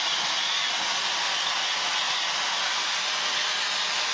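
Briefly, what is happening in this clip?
Weco 'Ocean of Lights' firework fountain burning.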